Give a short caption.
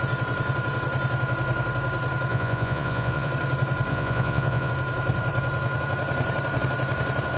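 Brother electric sewing machine running steadily, stitching a long continuous seam around a quilted fabric piece: a motor whine that rises as it starts, over rapid needle strokes.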